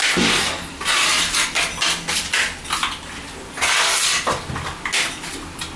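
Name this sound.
putty knife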